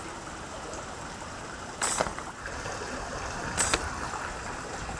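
Steady outdoor background noise, broken twice by a short sharp scuff or rustle, about a second and a half apart.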